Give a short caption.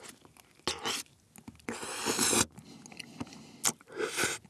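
Close-miked eating of a soft, ripe seedless Cheongdo bansi persimmon with its skin on: many short wet smacks and bites as the jelly-like flesh is sucked from the skin.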